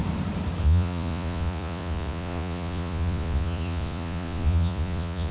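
A high, even trill repeated about every two seconds, each lasting about a second, from a small calling animal, with a few short high chirps and a low rumble of wind.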